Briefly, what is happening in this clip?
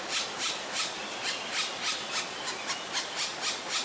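Black woodpecker nestlings begging inside the nest cavity.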